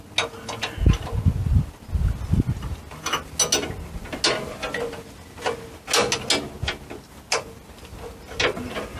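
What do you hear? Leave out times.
Hand socket ratchet clicking in short, irregular runs as the nuts on the bolts holding a coil spring's bottom plate are undone.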